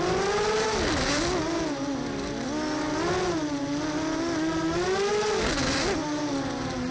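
Electric motor and propeller whine of a small radio-controlled aircraft in fast, low flight, heard from its on-board camera. The pitch rises and falls as the throttle changes, with quick dips and wobbles as it turns.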